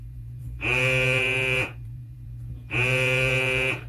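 Hadineeon automatic foaming soap dispenser's pump motor, set to high, running twice in steady buzzes of about a second each. It is trying to draw up thick regular hand soap that it cannot suction, so it runs without dispensing foam.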